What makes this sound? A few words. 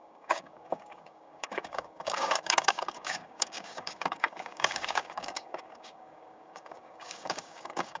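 panel handling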